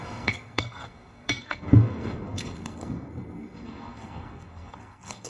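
Metal fork and spoon clinking and scraping against a ceramic plate while eating, with several sharp clinks in the first three seconds, the loudest about two seconds in, and a couple more near the end; chewing in between.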